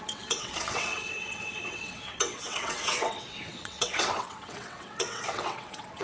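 Metal spatula stirring a thick curry of pointed gourd and prawns in an aluminium wok, with irregular scrapes and clinks against the pan and a brief metallic ring about a second in.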